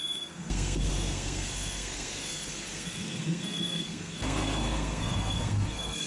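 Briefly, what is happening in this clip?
Rain and wind noise rushing on an action camera's microphone at a wet roadside, with a high beep repeating steadily throughout. The noise changes abruptly in level several times where the shots are cut together.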